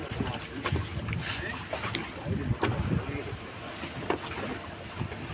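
Wind buffeting the microphone over the low rumble of a fishing boat at sea, with the rustle and knocks of wet net being hauled in by hand and faint crew voices.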